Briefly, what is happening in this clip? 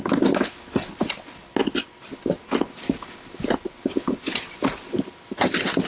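Hands working on a small antique hand tool at the bench: bursts of rubbing and scraping broken by sharp clicks and light knocks of metal and wood parts, with short pauses between.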